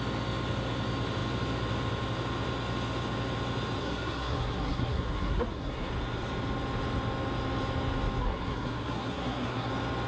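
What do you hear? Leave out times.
John Deere 9770 STS combine's diesel engine running at a steady idle just after starting.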